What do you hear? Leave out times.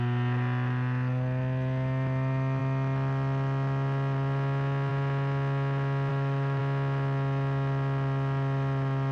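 DLE 20 single-cylinder two-stroke petrol engine of a radio-controlled model plane, turning an APC 16x8 propeller in flight, heard up close from on board. It runs steadily.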